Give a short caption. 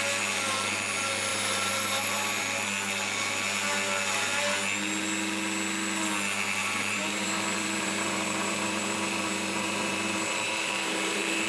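Rotary tool on a flexible shaft with a thin cutting disc running at high speed. Its steady whine wavers and shifts in pitch as the disc bites into a metal capacitor can, cutting a fine ring off the top.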